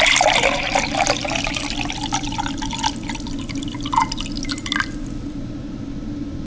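Green juice pouring from a countertop drink machine into a glass. The pitch rises as the glass fills, a few drips follow, and it stops about five seconds in. A low steady hum runs underneath.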